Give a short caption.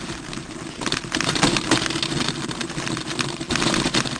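Mountain bike going down a rocky trail: tyres crunching over loose stones and the bike clattering and rattling over rocks, in many irregular sharp knocks, over a steady low rumble of wind on the microphone.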